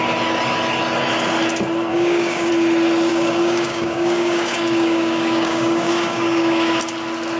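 Shop vacuum running at full speed with a steady humming whine and rushing air, with a few faint clicks, as it sucks up rat droppings from an attic floor.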